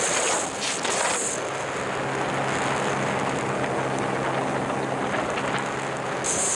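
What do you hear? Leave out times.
Wind rushing over the microphone and water hissing past a Sea-Doo Spark jet ski running flat out.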